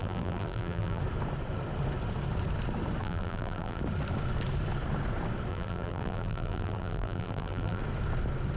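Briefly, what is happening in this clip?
Steady wind buffeting a bike-mounted camera's microphone while riding a dirt road, over a low rumble of the tyres on gravel, with a few sharp ticks of stones or rattles.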